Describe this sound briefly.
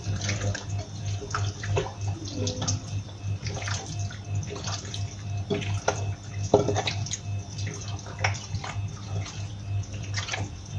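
Cooking oil heating in pans, crackling faintly with many small irregular pops and spits, over a low steady hum.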